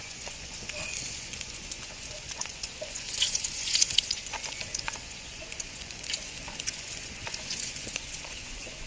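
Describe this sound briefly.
Salted fish frying in hot oil in a frying pan, a steady sizzle with crackling pops, as a wooden spatula turns the fish.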